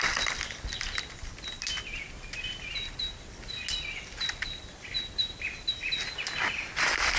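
Footsteps crunching and rustling through dry fallen leaves, at the start and again near the end. In the quieter stretch between them a small bird chirps over and over in short, high notes.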